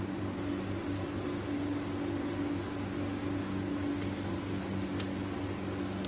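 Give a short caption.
Steady low mechanical hum that holds at one level throughout.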